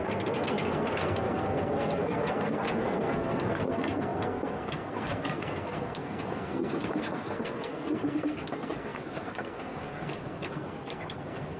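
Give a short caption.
Miniature steam locomotive hissing steam.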